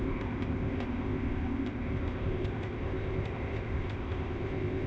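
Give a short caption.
Combine harvester's diesel engine running steadily, heard from inside the cab, with a constant hum.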